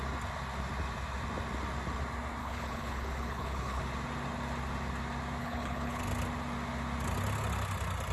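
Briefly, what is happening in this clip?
Diesel engines of a Powertrac Euro 47 tractor and a JCB 3DX backhoe loader running under load as the tractor drags a sand-loaded trailer through mud.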